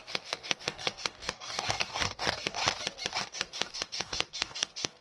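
Airsoft rifles firing rapid, even strings of sharp shots, about nine a second with only brief breaks: suppressive fire to keep the opponents' heads down.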